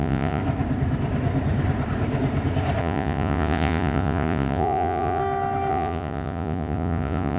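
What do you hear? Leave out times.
WDP3A diesel locomotive with its ALCO engine hauling a passenger train: a steady engine rumble mixed with wheel-on-rail noise.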